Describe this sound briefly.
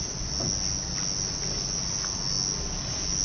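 Steady high-pitched chorus of insects.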